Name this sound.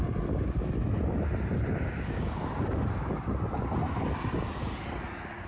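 wind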